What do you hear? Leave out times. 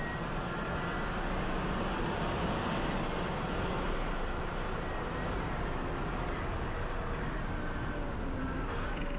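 CAT 740B haul truck's diesel engine running as the truck drives, with a whine from the engine and drivetrain rising and falling in pitch.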